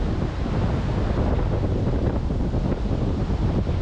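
Strong wind buffeting the microphone in a steady low rumble, with sea surf beneath it.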